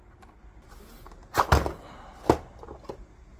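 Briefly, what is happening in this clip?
Plastic diffuser cover of an LED light fixture being pried off its clips with a plastic pry tool and the fixture handled.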